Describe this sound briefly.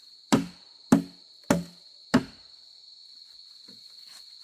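Machete chopping into a green bamboo stalk.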